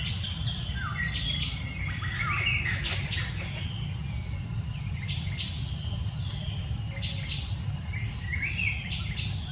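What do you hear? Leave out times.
Birds chirping: many short, varied calls, some rising and some falling, over a steady low rumble and a faint high steady tone.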